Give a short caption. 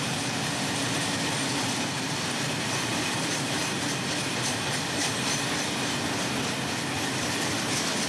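Loaded Finnish timber freight wagons rolling slowly past: a steady rumble with wheels clacking over the rails and a faint high squeal.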